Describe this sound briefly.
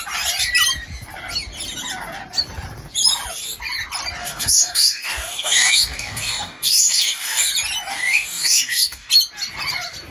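A flock of rainbow lorikeets calling, a busy mix of sharp screeches and chattering chirps that comes in irregular bursts.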